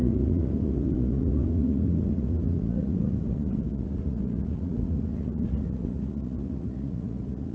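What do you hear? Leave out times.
A bus's engine and drivetrain running under way, heard from inside the passenger saloon, its pitch rising and falling again and again as the bus pulls away and changes speed, over a steady road rumble.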